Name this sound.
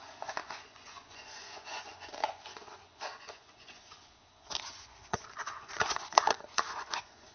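box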